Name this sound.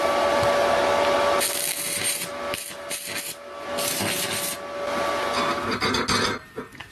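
power tool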